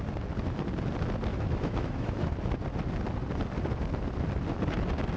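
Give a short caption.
Loud wind rush and buffeting on the microphone of a BMW R1200GS motorcycle riding at highway speed, with the bike's road and engine noise blended underneath.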